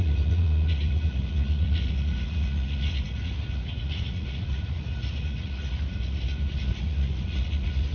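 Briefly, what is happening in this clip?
Double-stack container train rolling past: a steady low rumble of the well cars with fast clicking and rattling from the wheels and running gear, and a faint steady high whine.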